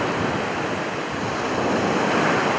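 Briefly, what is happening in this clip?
Sea waves breaking and washing up a beach.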